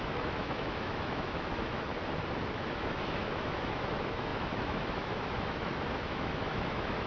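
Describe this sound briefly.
Motors and propellers of a 5-inch FPV quadcopter in flight, picked up on board.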